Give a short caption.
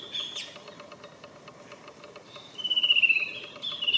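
A bird calling.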